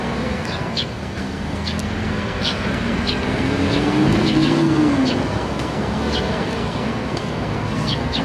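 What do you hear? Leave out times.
Eurasian tree sparrows giving short, scattered chirps.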